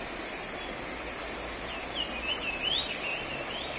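Shallow rocky stream running steadily, with a bird singing a short, wavering high-pitched phrase from about two seconds in. A few faint high chirps come just before it.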